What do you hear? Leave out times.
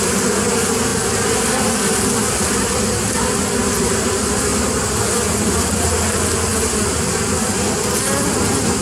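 Honeybees buzzing steadily as they fly in and out around the entrance of a nuc hive, a continuous hum of many wings.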